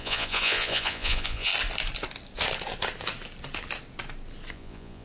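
Foil Pokémon trading-card booster pack being torn open, its wrapper crinkling and ripping in a quick run of sharp crackles that die away after about four seconds.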